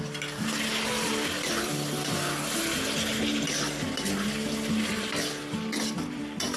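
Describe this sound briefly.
Chicken pieces sizzling in hot oil in a wok while a metal spatula stirs them, scraping and clicking against the pan.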